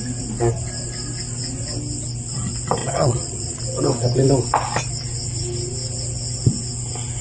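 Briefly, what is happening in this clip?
Steady high insect chirping, with a few sharp clinks and knocks of metal parts as a boat transmission is taken apart by hand.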